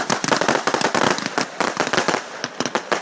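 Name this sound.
fireworks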